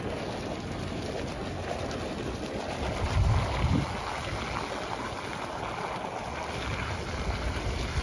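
Steady splashing of a hydrotherapy pool jet: a thin stream from an overhead gooseneck spout hitting a bather's back and shoulders and splashing into the pool water. A couple of low thumps come a little before the middle.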